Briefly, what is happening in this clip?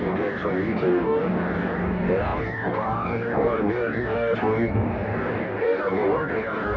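A distant station's voice coming in over a CB radio receiver, talking continuously over a bed of static and too garbled to make out.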